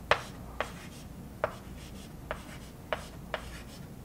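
Chalk writing on a blackboard: about six short taps as numbers are chalked up.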